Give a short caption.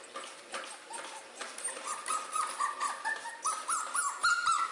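Two-month-old puppy whining and crying almost without a break: high, wavering whines that step up and down in pitch.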